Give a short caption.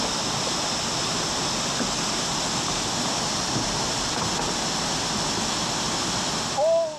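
Steady rushing noise with a high hiss and a few faint clicks.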